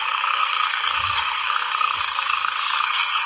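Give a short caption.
Mahindra 275 DI tractor's three-cylinder diesel engine running steadily under load while pulling a cultivator, a clattering drone with no bass.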